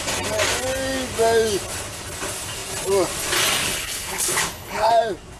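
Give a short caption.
A man speaking in short phrases.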